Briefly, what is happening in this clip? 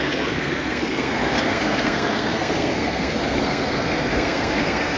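Rushing stream.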